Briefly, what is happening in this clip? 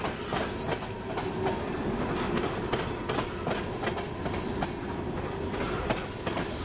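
Empty steel coal hopper cars of a freight train rolling past on a tight 13-degree curve: a steady, dense clatter of wheels over the rail joints, with a steady high wheel squeal from the flanges grinding through the curve.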